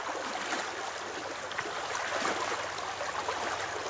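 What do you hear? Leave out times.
Shallow stream running over riffles in a steady rush of water.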